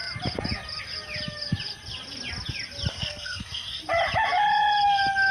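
A rooster crowing once, a long call that starts about four seconds in and drops in pitch at its end, over small birds chirping.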